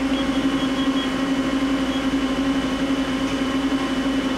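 Mori Seiki SL-403CMC CNC turning center running under power: a steady mechanical hum with a constant mid-pitched tone, even and unchanging.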